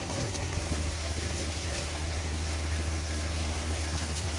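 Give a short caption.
Water splashing and sloshing around the boat and wharf pilings, with scattered small splashes and knocks, over a steady low engine-like drone.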